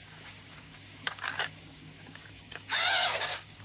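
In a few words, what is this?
RC car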